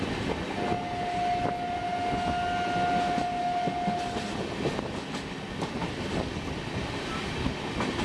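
Loud rolling noise and wheel clatter of an express train, heard from an open coach door while another train runs alongside on the next track. A single long train horn sounds about half a second in and holds steady for about three and a half seconds.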